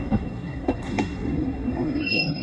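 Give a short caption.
Sorefame stainless-steel passenger coaches rolling slowly through a yard, their wheels clicking irregularly over rail joints and points under a steady low rumble.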